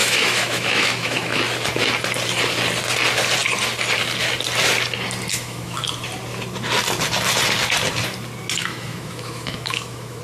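Crunching and chewing of Takis rolled corn tortilla chips: a run of crisp, irregular crunches that thin out near the end.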